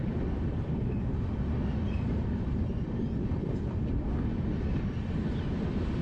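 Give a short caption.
Indian Railways passenger coach rolling out of a station, with a steady low rumble of wheels on the track.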